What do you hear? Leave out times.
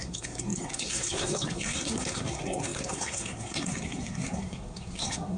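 Liquid Temmoku glaze poured from a jar over a ceramic bottle, running off and splashing into a bucket of glaze slurry below.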